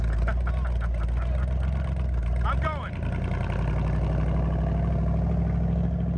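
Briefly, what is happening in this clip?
Lifted mud-bogging Jeep's engine running and pulling away at low speed.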